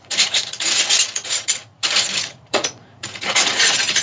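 Seashells clattering and clinking against one another as a hand rummages through a box of loose shells. The rattling comes in three or four runs of a second or so each.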